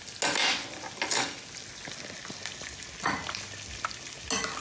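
Metal spoon scraping and clinking against a glass bowl of buttery mashed squash: a few sharp knocks, the loudest about half a second in and another near the end. Under them runs a faint steady sizzle of eggs frying in butter on the Aga's hotplate.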